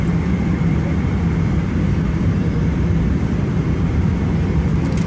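Airliner cabin noise in flight: a steady low drone of engine and rushing air.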